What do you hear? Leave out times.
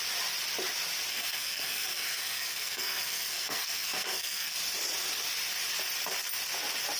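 Macaroni with paneer and masala sizzling in a non-stick wok while a spatula stirs and scrapes through it, with frequent short knocks of the spatula against the pan.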